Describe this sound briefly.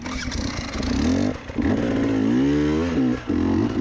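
KTM EXC 300 single-cylinder two-stroke dirt bike engine, revved up and down over and over as it is ridden on an off-road trail.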